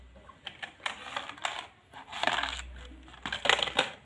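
Small hard toy pieces clicking and clattering against a cardboard box as it is handled, in a quick string of sharp clicks and short rattling bursts, loudest about two and a half seconds in and again near the end.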